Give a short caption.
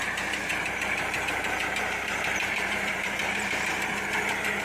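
Tractor engine running under load while a tractor-drawn potato digger lifts potatoes, its shaking grates and rotating rake rattling rapidly and steadily.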